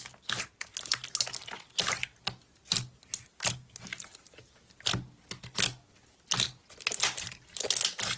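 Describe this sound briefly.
Thick two-tone slime in a plastic tub being poked and kneaded by hand, making sharp wet clicks and pops.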